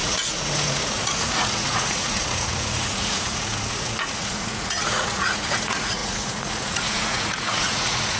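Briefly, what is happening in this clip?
Egg-and-pizza toast patties frying on a flat-top griddle, sizzling steadily, while a metal spatula scrapes and taps the griddle as it turns them.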